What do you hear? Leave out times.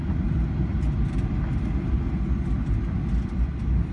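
Cabin noise inside a Boeing 737-800 rolling on the ground after landing: a steady low rumble from the wheels and CFM56-7B engines, gradually getting quieter as the aircraft slows.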